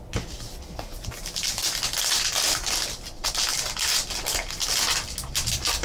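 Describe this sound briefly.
A 2014 Upper Deck Goodwin Champions trading card pack's wrapper being torn open and crinkled by hand, a run of quick crackling rustles.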